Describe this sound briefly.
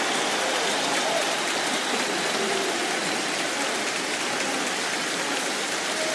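Large football stadium crowd cheering, a steady dense wash of many voices.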